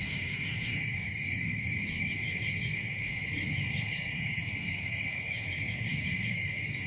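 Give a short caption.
Night chorus of crickets and other insects: several steady high-pitched trills at once, one of them pulsing in short repeated trains.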